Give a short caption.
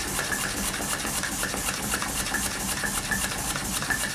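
Homemade single-cylinder model steam engine running fast on live steam at raised pressure: a rapid, even chuffing over a steady hiss.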